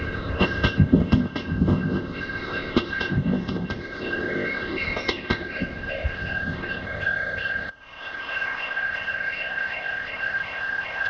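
Commuter train passing over a level crossing: a low rumble with frequent sharp wheel clicks on the rail joints, while the crossing's warning bell rings steadily. About eight seconds in, the train rumble cuts off abruptly and the bell carries on alone.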